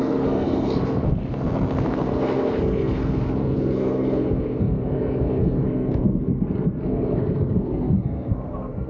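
An engine running with a steady, even hum, dropping in level near the end.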